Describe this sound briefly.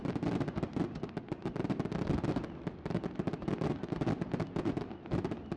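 Aerial fireworks display: a dense, near-continuous barrage of shell bursts and bangs with crackling, easing only in brief lulls.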